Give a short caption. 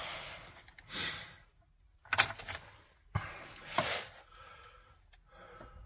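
Jeep Patriot's 2.4-litre four-cylinder cranked by its starter in extreme cold.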